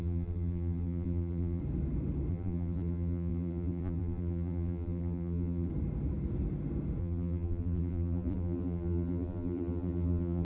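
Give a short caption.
Steady cabin drone of a Boeing 737-800's CFM56 turbofan engines in flight: a deep rumble with a steady hum whose pitch shifts slightly a few times.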